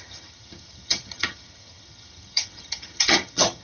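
Scissors snipping into the seam allowance of fabric piping so it will spread around a curve: a series of short, sharp snips, the loudest two close together near the end.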